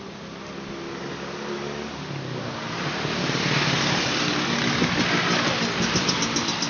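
A motor vehicle driving past on the street. Its engine hum and road noise grow louder to a peak about halfway through, then ease off a little.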